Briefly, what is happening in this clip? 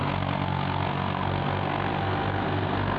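Fiat 480 tractor's three-cylinder diesel engine running steadily under load, driving a wheat thresher through a shaft, mixed with the noise of the threshing machine.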